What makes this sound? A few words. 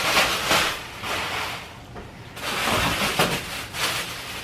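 grocery bag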